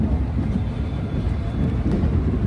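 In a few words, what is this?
train horn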